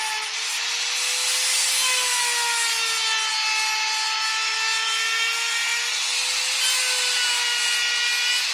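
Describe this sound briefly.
Compact trim router running at high speed and cutting a curved edge in wood: a steady high motor whine over the hiss of the bit cutting. The pitch sags a little and recovers again and again as the cut loads the motor.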